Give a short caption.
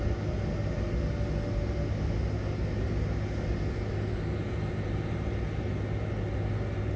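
Steady mechanical hum of a quay crane's hoist and trolley machinery.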